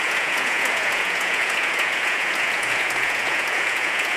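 Large audience applauding steadily, a dense continuous clapping with no let-up.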